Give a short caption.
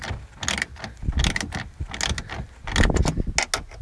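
A hand ratchet clicking in irregular runs, with knocks and handling noise, as the nuts holding a taillight housing are run onto the housing's studs.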